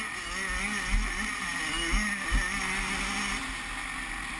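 Kawasaki 85cc two-stroke motocross bike engine running hard, its pitch rising and falling as the throttle is worked. Wind buffets the chest-mounted microphone, and a few low thumps come about one and two seconds in.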